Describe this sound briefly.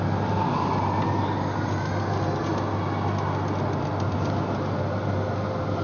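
Steady low hum and background noise of a supermarket, with faint, scattered light clicks of long acrylic nails tapping.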